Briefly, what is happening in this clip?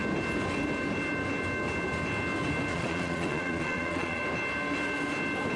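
Freight cars of a passing freight train rolling through a level crossing: a steady rumble and clatter of steel wheels on the rails. A few steady high tones sound above it.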